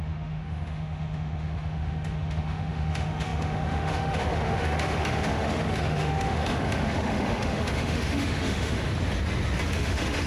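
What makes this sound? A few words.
freight train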